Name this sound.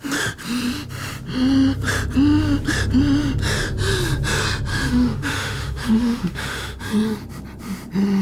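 gasping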